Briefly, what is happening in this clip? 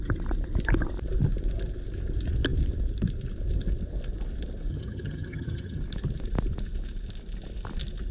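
Water heard by a submerged camera: a steady muffled rumble with gurgling, bubbling and scattered sharp clicks and pops.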